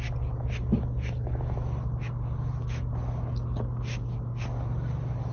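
Newborn kitten crawling and snuffling on a soft knitted blanket: scattered small ticks and scratches over a steady low hum.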